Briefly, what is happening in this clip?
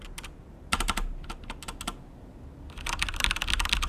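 Typing on a Cooler Master Masterkeys Pro M mechanical keyboard with Cherry MX Brown switches, which are light and tactile.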